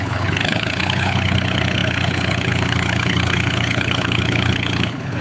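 Steady motor hum of fairground ride machinery with a hiss above it, rising in about a second in and cutting out briefly near the end.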